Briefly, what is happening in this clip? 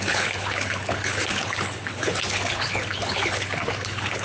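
Small waves lapping against a boat hull in many small, irregular splashes and clicks, over a steady low hum.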